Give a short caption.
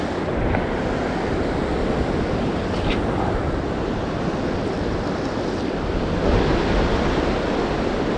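Ocean surf washing steadily against sea rocks, with wind on the microphone.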